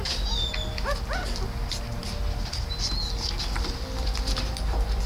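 Newborn puppies nursing on their mother, giving a few short, high squeaks, several of them rising in pitch, over a steady low hum.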